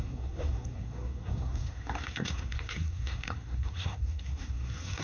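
Cat chewing raw fish: a series of wet, crunching bites that starts about two seconds in, with the loudest bite near the end.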